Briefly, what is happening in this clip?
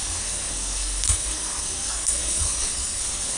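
Small plastic Lego pieces clicking as they are handled and pressed together.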